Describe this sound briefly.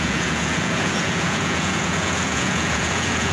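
Steady engine and road noise inside a moving city bus: the engine's low hum under a constant rush of road and wind noise.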